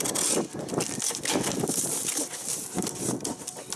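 A box cutter slicing through packing tape on a cardboard box, then the cardboard flaps being pulled open, with irregular scraping and crackling.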